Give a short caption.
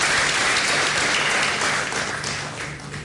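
Large audience applauding.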